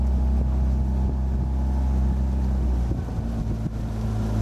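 Outboard motor of a coaching launch running steadily while keeping pace with a rowing boat, its low note shifting slightly about three seconds in.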